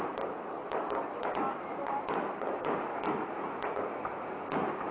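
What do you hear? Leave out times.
Aerial fireworks display.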